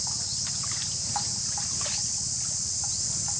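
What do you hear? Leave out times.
Steady high-pitched insect chorus drone, over a low steady rumble, with scattered short crisp clicks now and then.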